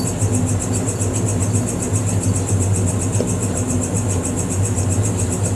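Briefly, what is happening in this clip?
A steady low motor hum runs throughout.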